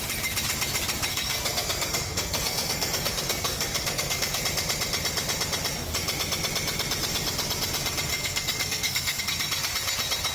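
Hydraulic breaker on a Yanmar mini excavator hammering into a concrete balcony slab, a rapid, continuous stream of blows.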